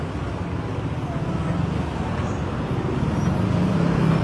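Steady low rumble of a motor vehicle engine and road traffic, growing somewhat louder over the last couple of seconds.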